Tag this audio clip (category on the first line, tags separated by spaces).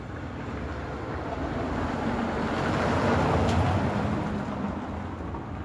Sound effects > Vehicles
vehicle transportation